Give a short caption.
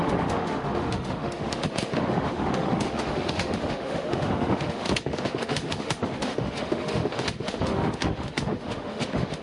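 Gale-force wind buffeting a microphone on a sailboat deck: a loud, unbroken rush with rapid crackles and snaps running through it.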